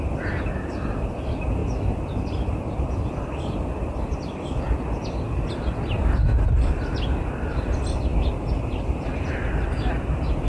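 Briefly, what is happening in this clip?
Birds calling in a garden: many short, high chirps throughout, with a few longer, lower calls. Underneath is a steady low rumble.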